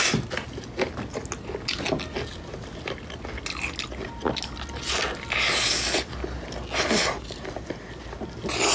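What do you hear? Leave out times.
A person biting, tearing and chewing braised pork trotter and knuckle. Loud bites come at irregular intervals over quieter chewing.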